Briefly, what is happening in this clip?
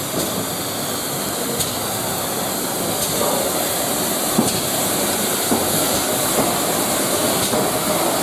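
GWR Modified Hall 4-6-0 steam locomotive 6960 Raveningham Hall rolling slowly along the platform, its wheels rumbling on the rails and growing louder as it comes nearer.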